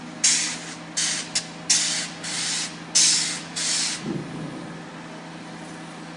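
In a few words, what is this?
spray gun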